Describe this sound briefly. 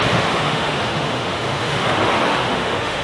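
Small waves washing onto a sandy beach: a steady rush that swells and eases gently a few times.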